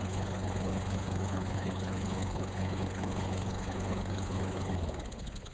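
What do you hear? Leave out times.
Honda GCV160 lawn mower engine running steadily at governed speed.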